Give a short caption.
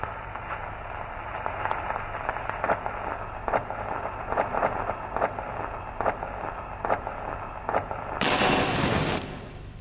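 Thin, crackling hiss like an old radio or worn recording, peppered with small clicks.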